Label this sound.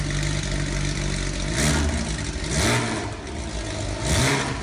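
car exhaust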